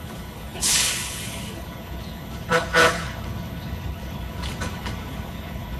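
Heavy truck engine running low and steady, with a sharp air-brake hiss about half a second in, then two quick horn toots just before two and a half seconds in.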